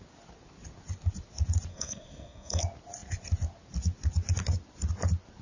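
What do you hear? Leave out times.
Computer keyboard typing.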